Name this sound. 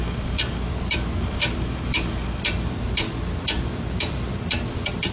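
clock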